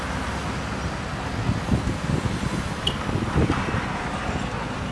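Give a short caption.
JCB 3DX backhoe loader's diesel engine running under working load as the backhoe arm digs and lifts soil.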